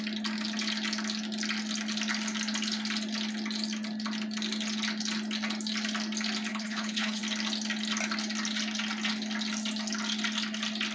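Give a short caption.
Steady hissing noise with fine crackle, over a constant low hum.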